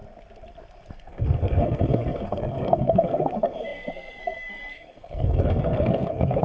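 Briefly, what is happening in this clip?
Scuba diver breathing through a regulator, heard underwater through a GoPro HERO3 Black's housing.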